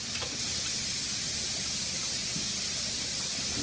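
A steady, even hiss, with one faint tick about half a second in.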